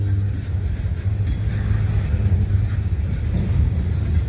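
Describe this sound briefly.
A train rolling by with a steady low rumble of wheels and cars.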